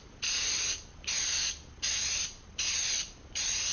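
Aerosol spray paint can spraying in about five short, even strokes, each a hiss of roughly half a second with brief gaps between. These are light passes misting a first coat of paint.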